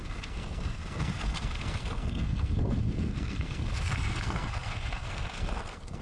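Road bike riding over loose gravel on 30 mm tyres: the tyres crunch, the bike rattles, and wind buffets the microphone with a steady low rumble. The noise eases about five and a half seconds in, as the bike rolls onto smooth asphalt.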